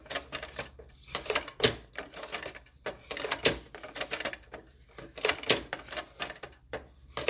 Sound effects > Other mechanisms, engines, machines
Slide projector changes.